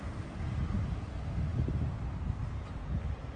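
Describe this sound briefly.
Wind buffeting the microphone in a gusty rumble over the steady hiss of car traffic on a city avenue.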